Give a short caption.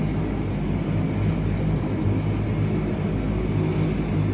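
De Havilland Canada Dash 8-300 turboprop taxiing, its Pratt & Whitney Canada PW123 engines and propellers running at low power with a steady hum made of several low tones, heard through terminal window glass.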